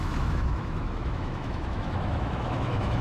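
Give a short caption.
Street traffic.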